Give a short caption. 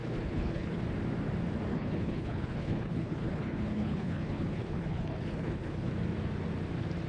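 Car ferry's engines droning steadily as it cruises in, a low even hum over a steady rushing noise.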